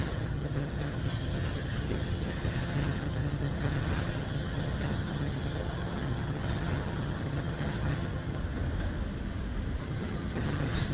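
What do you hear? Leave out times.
A freight train's cars rolling past: autoracks, covered hoppers and boxcars with a steady rumble, their steel wheels clicking over the rail joints.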